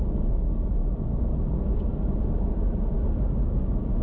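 Steady road noise of a moving car heard from inside the cabin: a low tyre-and-engine rumble at cruising speed.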